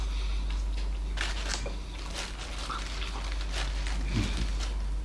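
Paper bread wrapper crinkling and rustling as a bread roll is handled and torn apart, a scatter of short crackles.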